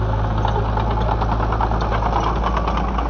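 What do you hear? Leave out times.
Diesel engine of a small crawler bulldozer running steadily under load as it pushes soil.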